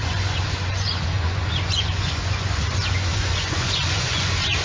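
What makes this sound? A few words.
birds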